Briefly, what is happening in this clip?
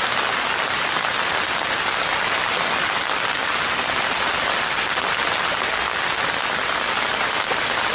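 Steady rain falling, an even hiss of many small drops.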